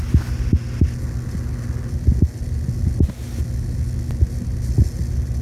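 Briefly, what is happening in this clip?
Handling noise close to the microphone: about half a dozen short, dull thumps and knocks.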